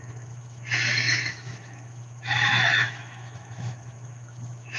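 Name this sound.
breathing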